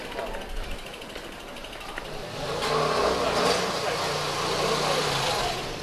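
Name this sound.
bicycle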